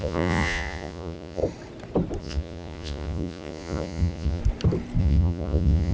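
Scattered light clicks, taps and rustles of handling as pliers are picked up off a boat deck and a hook is worked out of a small bass's mouth. A faint steady low hum comes in about two and a half seconds in.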